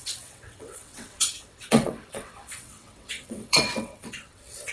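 Metal spoons and chopsticks clinking and tapping against ceramic bowls and a metal tray while eating, a dozen or so scattered short clinks; one about four seconds in rings briefly.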